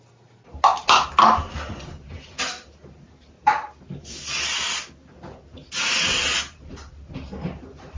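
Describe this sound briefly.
Pantene aerosol hairspray can spraying onto hair: a couple of short puffs.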